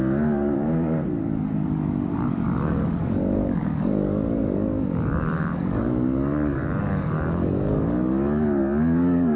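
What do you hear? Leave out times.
Dirt bike engine revving hard throughout, its pitch rising and falling constantly with throttle and gear changes, heard from a camera mounted on the bike.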